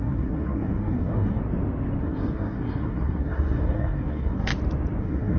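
Steady low outdoor rumble, with one sharp click about four seconds in.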